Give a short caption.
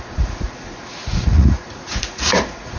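Chef's knife chopping onions on a wooden cutting board.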